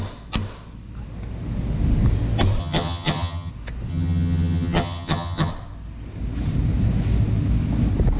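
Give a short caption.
Sharp taps of a screwdriver against the steel mounting bracket of an air conditioner fan motor, in three quick runs of four or five knocks, with a low rumble in the background between runs.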